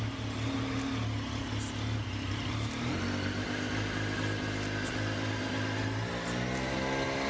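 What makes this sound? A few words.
motorcycle engine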